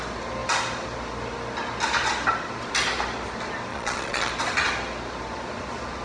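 Tableware clinking: chopsticks and a ladle tapping against bowls and a metal cooking pot, a scatter of light clinks, some in quick clusters, over a steady low hum.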